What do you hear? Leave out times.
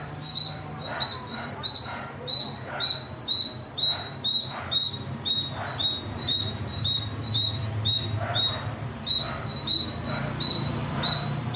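Indian palm squirrel calling.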